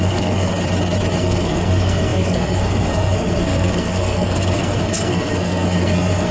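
Steady low mechanical hum throughout, with a single sharp click about five seconds in.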